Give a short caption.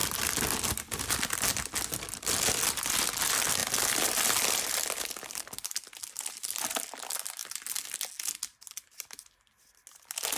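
Clear plastic bags crinkling and rustling as small bags of diamond painting drills are stuffed back into a larger plastic bag. The crinkling is continuous.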